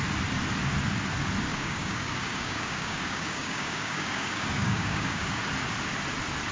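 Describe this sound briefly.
Steady rain falling during a thunderstorm, with thunder rumbling low.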